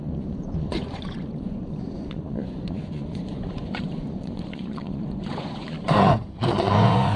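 Electric RC speedboat motor spinning up in two short bursts near the end, a loud whine with the first one sliding in pitch, over light wind and water noise. The boat is held back by a failing battery and speed controller.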